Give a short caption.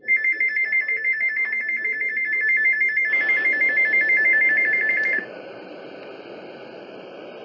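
Radio receiving an Emergency Alert System activation.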